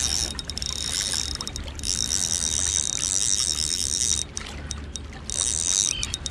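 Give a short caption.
Steady wind rumble on the microphone and sea washing on the rocks, with a continuous high whir from a small spinning reel being cranked in while a fish is played on ultralight line.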